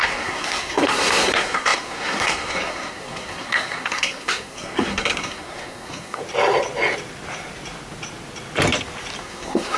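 Scattered small knocks, clicks and rustles of objects being handled and set down on a table, with a short rustle about two-thirds of the way through.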